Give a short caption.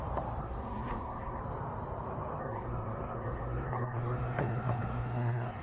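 Insects chirring in the paddy fields, a steady high-pitched drone throughout.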